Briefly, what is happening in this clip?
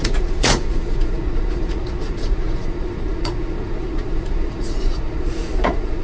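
Hands unwrapping and opening Panini Immaculate hobby boxes.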